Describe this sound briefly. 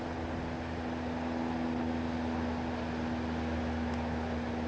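A steady mechanical drone, like a motor running at a distance, with a low hum beneath it; its pitch drifts slightly.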